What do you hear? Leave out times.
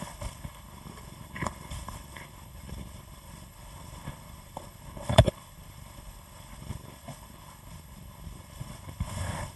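Domestic cat purring steadily close to the microphone, a low continuous rumble.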